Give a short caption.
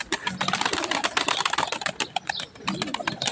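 A flock of domestic pigeons cooing on the ground.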